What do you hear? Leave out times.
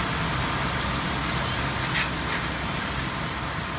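Fire truck engine running at idle, a steady low hum with three short sharp clicks spread through it, slowly fading out.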